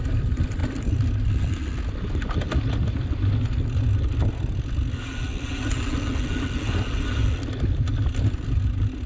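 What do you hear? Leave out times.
A cyclocross bike being ridden hard over rough ground: a constant low rumble of wind and ground on the microphone.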